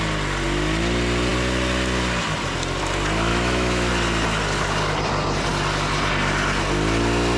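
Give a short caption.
Yamaha Bravo snowmobile's two-stroke engine running under way, its pitch rising and falling repeatedly as the engine speeds up and slows.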